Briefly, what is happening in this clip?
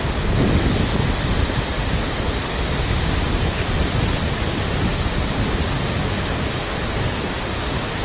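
Waves washing onto a sand beach with wind on the microphone.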